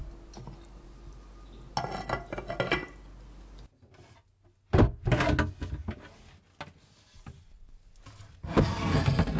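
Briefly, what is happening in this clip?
Water from a cast-iron kettle trickling and dripping into a clay pot: a steady run of small ticks and drops.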